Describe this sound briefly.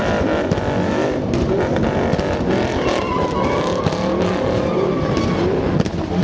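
Ford Mustang spinning donuts: its engine revving up and down over and over while the rear tires spin and screech on the pavement.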